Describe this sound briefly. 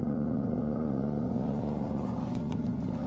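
A boat engine running at a steady speed, an even, unchanging drone.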